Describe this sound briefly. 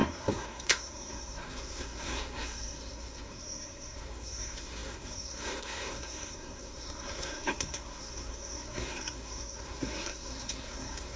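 A large curved knife chopping raw chicken on a wooden log chopping block: irregular sharp knocks on wood, some in quick clusters, over the steady high chirring of insects.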